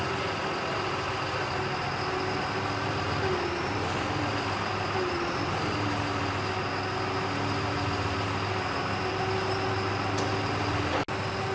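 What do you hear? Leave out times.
A large marina forklift's engine running steadily as it lifts a boat into a dry-stack rack. Its pitch wavers briefly a few times as it works.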